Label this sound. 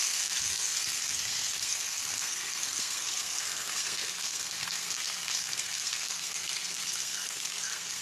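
frying food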